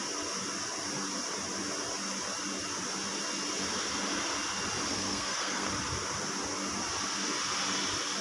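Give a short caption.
Steady industrial machinery drone and hiss of a steel fabrication shop.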